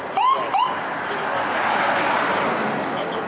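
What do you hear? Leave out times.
Ladder tender fire truck leaving on a call, over steady street traffic.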